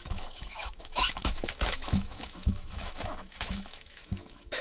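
Plastic shrink wrap being torn and crumpled off a sealed trading card box: irregular crinkling and crackling with sharp snaps now and then.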